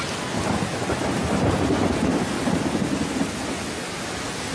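Thunder rumbling over steady rain, swelling in the middle and dying away toward the end.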